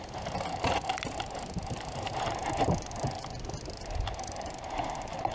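Small boat outboard motor running steadily at slow trolling speed, with a few sharp knocks and clicks, the loudest about five and a half seconds in.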